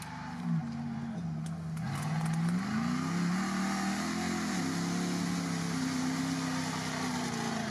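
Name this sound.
truck engine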